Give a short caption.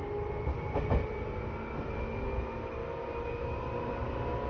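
Seibu 2000 series electric train accelerating, heard from inside the car.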